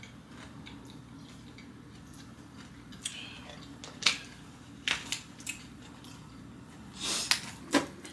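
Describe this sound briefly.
Eating sounds over a steady low room hum.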